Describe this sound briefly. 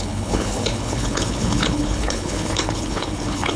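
A person biting into and chewing a slice of pizza: many small, irregular crunches and mouth clicks.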